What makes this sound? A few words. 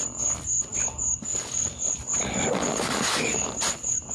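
cricket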